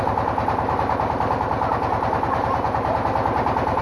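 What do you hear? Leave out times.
Boat engine running steadily at a constant speed, with an even, rapid pulsing and a steady hum.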